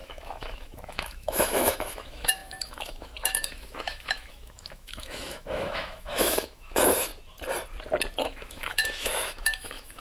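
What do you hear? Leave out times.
A person slurping and chewing spicy instant fire noodles in many short bursts, with metal chopsticks clinking against a glass bowl now and then.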